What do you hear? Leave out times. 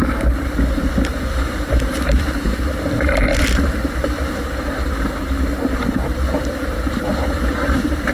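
Wind buffeting the deck-mounted camera's microphone as a Paper Tiger catamaran sails fast, with water rushing and hissing along the hull.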